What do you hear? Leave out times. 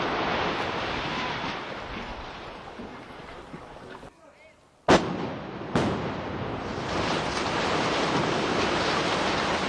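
Explosive demolition of a high-rise block: a steady rumbling rush fades out.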